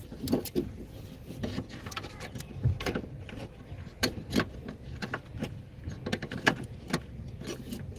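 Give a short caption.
Irregular small metallic clicks and taps of a nut being worked off by hand from the windscreen wiper motor mounting and linkage, metal parts knocking against each other.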